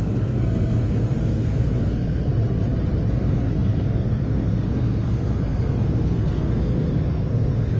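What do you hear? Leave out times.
Airliner cabin noise: a loud, steady low drone from the jet engines and airflow, with a steady hum at one pitch running through it.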